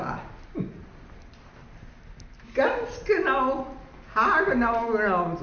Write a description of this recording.
Finally we enter the boardroom: "This is the only room that has remained exactly the same as before... here I feel at home!!!" Mrs von Scheven had prepared two short texts which she reads for us in the meeting room. Zuletzt betreten wir den Sitzungsraum: “Also dies ist der einzige Raum, der genauso geblieben ist wie früher… hier fühle ich mich zu Hause!!” Frau von Scheven hatte zwei kurze Texte vorbereitet, die sie uns im Sitzungssaal vorliest.